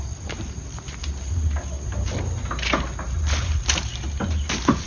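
Leafy plant stems rustling and cracking as they are handled and pulled by hand, with several sharp cracks between about three and five seconds in, over a low rumble of handling noise. A steady high insect trill runs underneath.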